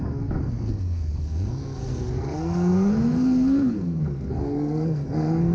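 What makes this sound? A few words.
snowmobile engine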